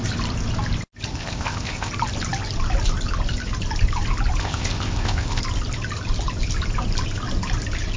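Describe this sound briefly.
Water dripping from a leaking tap into a sink, many small drips over a steady background hiss.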